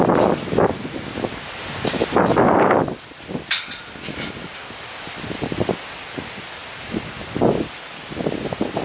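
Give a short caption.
Aerosol spray-paint can hissing in short bursts as it sprays a metal gate.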